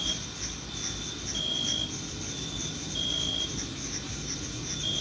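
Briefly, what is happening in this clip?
Meadow insects chirring in a steady, high-pitched drone.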